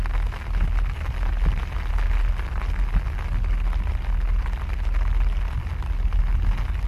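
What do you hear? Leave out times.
Wind buffeting the microphone: a heavy, uneven low rumble that swells and eases, over a steady hiss.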